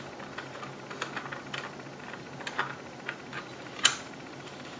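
Scattered light clicks and taps of a 3D-printed plastic model transmission being handled and turned over in the hands, with one sharper click about four seconds in.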